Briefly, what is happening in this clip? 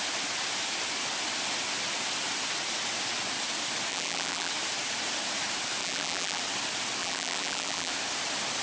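Steady, even rushing noise, like falling water or heavy rain.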